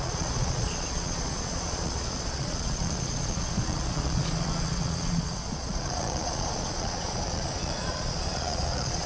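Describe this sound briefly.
Crickets trilling steadily and high over a low rumble.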